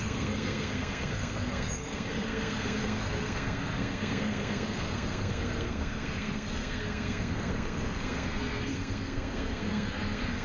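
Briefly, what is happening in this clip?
Double-stack intermodal well cars rolling past: a steady, loud rumble of steel wheels on rail.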